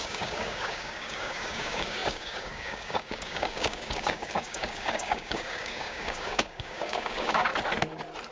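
Mountain bike riding down a dirt singletrack: steady rolling noise from the knobbly tyres on the ground, broken by frequent rattles and knocks from the bike as it goes over bumps and roots.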